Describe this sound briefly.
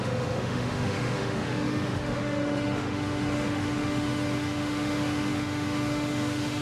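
Hydraulic excavator's diesel engine and hydraulic pumps running steadily, heard from inside the operator's cab while working a clamshell grab under water.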